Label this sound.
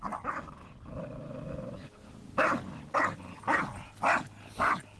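dog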